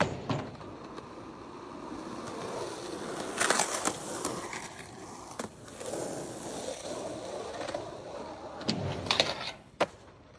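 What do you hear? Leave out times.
Skateboard rolling over rough asphalt, with sharp clacks over and over as the board is popped and lands back on the ground.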